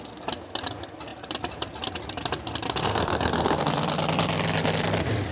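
Drag race car engine running, with rapid uneven pops at first, then a louder, steadier stretch of engine sound from about three seconds in that drops away near the end.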